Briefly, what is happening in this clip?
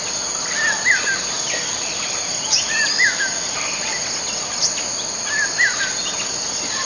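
Steady high-pitched insect chorus.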